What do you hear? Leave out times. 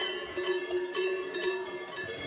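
Many cowbells clanging together without pause, swinging bells worn by carnival maskers as they walk. Crowd chatter sits underneath.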